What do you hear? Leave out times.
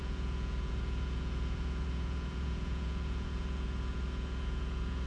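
Subaru Outback's 3.0-litre flat-six engine idling steadily at operating temperature, heard from inside the car, while the cooling system is bled after a coolant change and the thermostat cycles open and closed.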